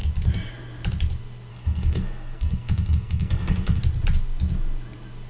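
Typing on a computer keyboard: a quick, irregular run of key clicks with short pauses, thinning out near the end.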